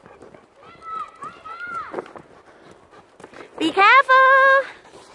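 High-pitched wordless calls: a faint one about half a second in and a loud, held one about three and a half seconds in, over faint footsteps on a gravel path.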